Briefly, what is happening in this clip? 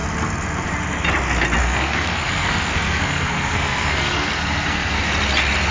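Caterpillar crawler excavator working: its diesel engine runs as a steady low drone.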